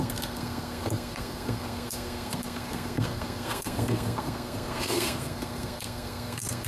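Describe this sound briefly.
Plastic wire connectors and cables being handled: scattered light clicks and rustles as a wiring harness is plugged into a golf cart's wiring.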